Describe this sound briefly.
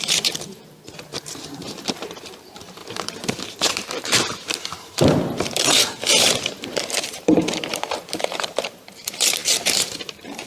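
Gift wrapping being torn and crumpled as a present is unwrapped by hand, in several bursts of tearing and rustling.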